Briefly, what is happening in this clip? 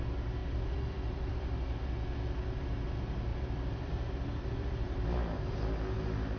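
Heavy diesel engines of a tandem dump truck and a CAT AP655F asphalt paver running steadily while the raised dump box empties asphalt into the paver's hopper. The engine sound shifts abruptly a few times.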